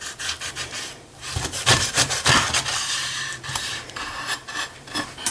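Chef's knife sawing through a toasted-bread sandwich on a wooden cutting board: crisp, scratchy rasps of the blade through the crust, loudest about one and a half to two and a half seconds in with one sharp crunch, then lighter rasps.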